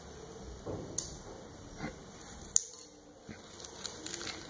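A small plastic packet being handled and torn open by hand: scattered crinkles and light clicks, with one sharp click just under two and a half seconds in.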